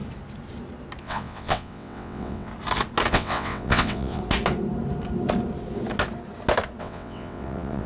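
Plastic snap-clips of a laptop's bottom case popping loose as the case is pried off the chassis: a string of sharp, irregular clicks and snaps.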